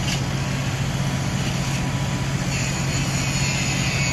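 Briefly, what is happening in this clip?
Engines of the Grimaldi ferry Catalina running at berth: a steady low drone that never changes, from a ship whose funnel is putting out smoke while it lies alongside.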